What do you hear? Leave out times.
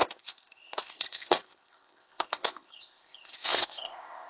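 Blue jay at a seed feeder: a string of sharp cracks and taps at irregular intervals, mixed with a few short, high chirps.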